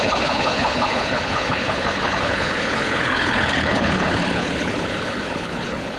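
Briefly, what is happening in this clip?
A long freight train of coal hopper wagons behind a diesel locomotive rolling past, a steady loud rumble with wheels clattering over the rails.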